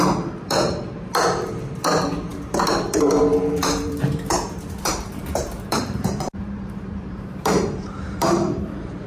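Bright bell-like pings struck about once or twice a second, each ringing briefly and dying away, some holding a clear pitch, over a low steady hum.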